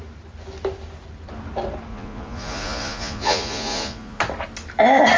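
A woman breathing out audibly, a few soft clicks, then near the end a short, loud wordless vocal noise.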